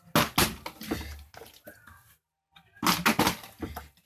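Plastic water bottle tossed in a bottle flip and hitting down: two sharp thuds about half a second in, then a cluster of quick knocks about three seconds in.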